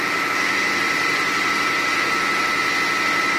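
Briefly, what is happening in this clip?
Fire engine running its water pump to supply the hoses: a steady engine drone with a constant high whine.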